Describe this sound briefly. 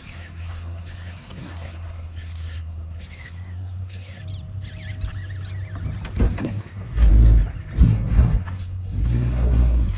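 Wind buffeting an outdoor microphone in loud gusts.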